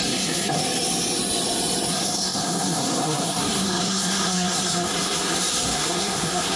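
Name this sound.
steam locomotive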